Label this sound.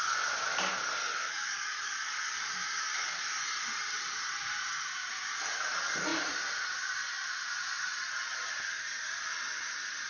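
hiss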